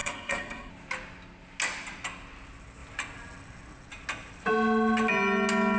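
Antique weight-driven cabinet clock ticking quietly, then about four and a half seconds in its quarter-hour chime starts on the brass gong rods: three ringing notes struck one after another, each left to ring on, far louder than the ticking.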